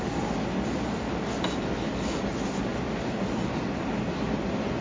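Pencil drawing lines on paper along a ruler: a few short scratchy strokes between about one and a half and three and a half seconds in, over steady low background noise.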